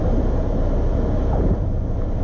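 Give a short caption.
Single-engine training aircraft's engine running at low power, heard from inside the cabin, with the rumble of the wheels rolling along the runway after landing.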